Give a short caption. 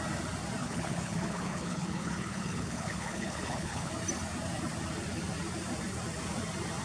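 Boeing 787's jet engines running at taxi power, heard from a distance as a steady rumble and hiss.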